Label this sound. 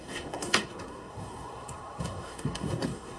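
electrical hum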